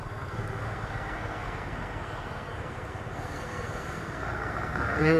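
Bajaj Dominar 400's single-cylinder engine running at low speed through slow traffic, with the hum of the surrounding traffic. Near the end a vehicle horn sounds loudly for about a second, at one steady pitch.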